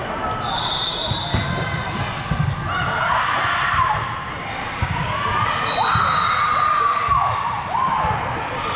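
Volleyballs thumping off hands and the hard gym floor, echoing through a large gymnasium, with a few sharp strikes standing out. Voices call and chatter throughout.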